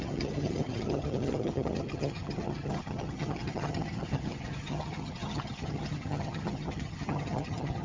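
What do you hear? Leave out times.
Continuous low rumble with scattered crackles from an erupting volcano, its ash and rock avalanche pouring down the slope.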